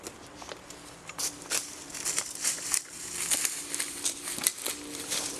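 Footsteps crunching through dry leaf litter and twigs on a forest floor: irregular crackling steps that grow louder and closer together from about one and a half seconds in.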